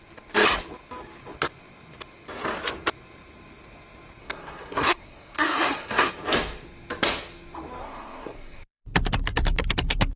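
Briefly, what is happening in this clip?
Bambu Lab A1 Mini 3D printer with a Swapmod automatic plate-swap kit running its plate-change cycle: the motors drive the bed and swap mechanism in long noisy stretches, with repeated sharp clacks and knocks as build plates are pushed off and pulled in from the tray.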